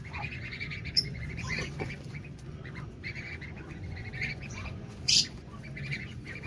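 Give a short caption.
Young ducks quacking and calling in short bursts while feeding, with many small taps and clicks.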